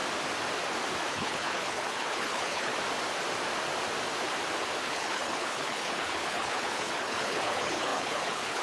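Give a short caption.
Snowmelt stream running, a steady rush and babble of flowing water.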